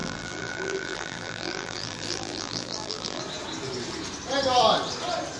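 Small birds twittering in a quick series of short high chirps, with a louder voice-like call near the end.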